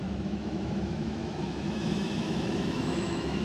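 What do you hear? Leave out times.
London Underground Jubilee line 1996 Stock train pulling out of the station.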